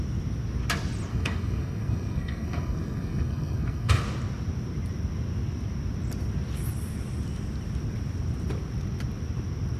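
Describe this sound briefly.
Fishing rod and reel worked for snagging.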